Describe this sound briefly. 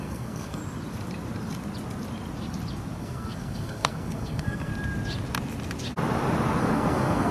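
Outdoor ambience: a steady low hum of distant traffic with a few short bird chirps and scattered clicks.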